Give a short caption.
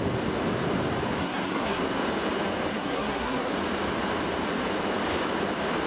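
Steady running noise of diesel railcars' engines, an even rumble and hiss with no change in level.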